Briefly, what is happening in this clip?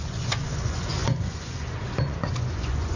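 Butcher's cleaver chopping a goat leg on a wooden stump block.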